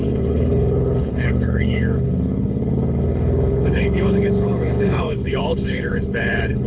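A steady low drone of a Jeep's engine and road noise heard from inside the cabin while driving, under a man's talking.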